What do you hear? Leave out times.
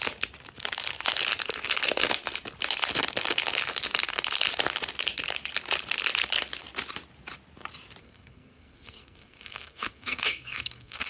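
Hands squeezing and pulling apart a purple slime-filled plastic piping bag, the plastic crinkling and tearing with wet, crackly squishing of the slime, in bursts with quiet pauses between.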